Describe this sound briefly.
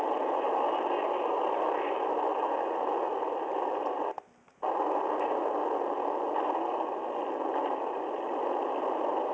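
Steady, distorted roar of a demolition derby car's engine and surrounding arena noise, picked up by a cheap onboard camera microphone so it sounds thin and muffled.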